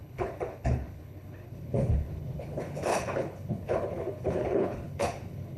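Kitchen cupboard doors and items knocking and clunking as someone searches for an ingredient: a series of separate knocks, the loudest about two and a half and four and a half seconds in.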